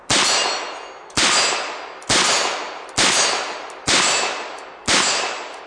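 Smith & Wesson 617 .22 LR revolver fired at a steel gong in slow double action, seven shots about a second apart. Each sharp crack is followed at once by the steel plate's clang, which rings and fades before the next shot.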